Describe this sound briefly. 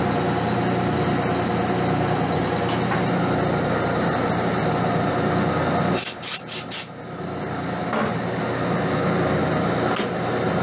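Metal lathe running with a steady hum.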